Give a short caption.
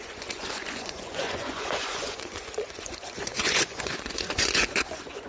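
Rustling and crinkling handling noise.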